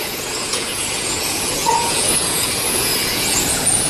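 Several radio-controlled touring cars racing on an asphalt track, their motors giving faint high-pitched whines that rise and fall as the cars accelerate and brake.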